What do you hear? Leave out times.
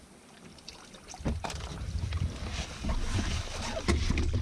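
Sea kayak nosing into a narrow rocky gully: water slopping and splashing around the hull and rocks, with wind buffeting the camera microphone and scattered knocks.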